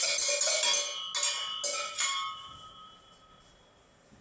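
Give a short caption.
A spoon rattling and clanking in a stainless-steel mixing bowl.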